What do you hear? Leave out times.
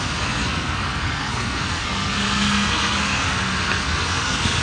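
City street traffic: tyres hissing on the road over a low engine rumble, swelling and fading several times as vehicles pass.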